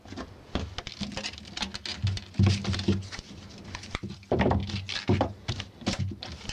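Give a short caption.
Irregular rustling, scraping and clicking of a stiff polypropylene broom's bristles and its copper wire stitching being handled and moved.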